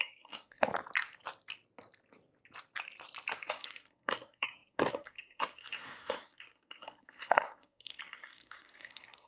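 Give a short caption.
Close-miked chewing of tahu gimbal, Semarang fried tofu with shrimp fritters and cabbage in peanut sauce, giving many short, crisp crunches.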